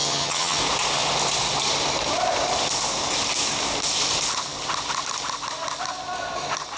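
Handling and movement noise from an airsoft player moving about with a rifle. Near the end comes a run of sharp, irregular clicks and taps.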